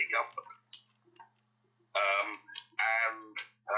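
A person talking, with a pause of about a second early on before the speech resumes.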